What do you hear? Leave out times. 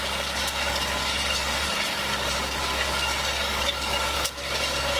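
Massey Ferguson tractor's diesel engine running steadily under load as it tows a harrow across a field, getting steadily louder as it approaches and comes close by.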